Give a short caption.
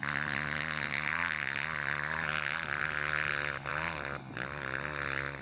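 Dirt bike engine held at high revs on a steep, loose hill climb, its rear wheel spinning in the dust as the bike fails to get up the slope.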